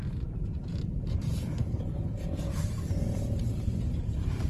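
Car running, a steady low rumble heard from inside the cabin.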